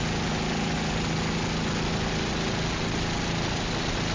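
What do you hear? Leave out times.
Dompeng single-cylinder diesel engine driving a racing longboat, running hard and loud with a knocking clatter over the rush of wind and water.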